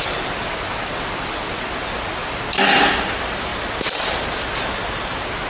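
Sharp metallic clicks and clanks from wire being stripped and handled at a steel electrical box. A few small clicks at the start, a loud knock with a brief metallic ring a little before the middle, and another quick cluster of clicks about a second later.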